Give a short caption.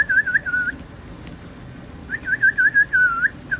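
A person whistling: several bursts of quick, short rising and falling notes, ending with one long held note.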